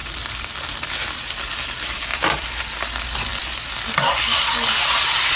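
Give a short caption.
Butter sizzling as it melts in a nonstick frying pan, stirred with a wooden spatula.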